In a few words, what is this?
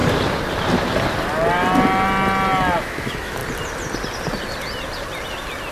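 cow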